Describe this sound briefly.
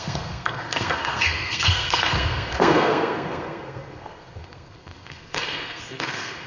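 Table tennis rally: quick clicks of the celluloid ball off bats and table, with shoe squeaks on the court floor.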